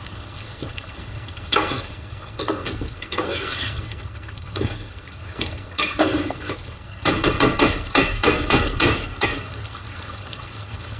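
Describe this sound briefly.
Metal ladle stirring and scraping through thick chicken curry in an aluminium pot, in irregular strokes.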